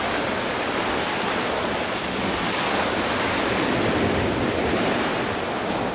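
Sea waves surging and foaming between large shoreline boulders: a steady rush of surf that swells slightly midway.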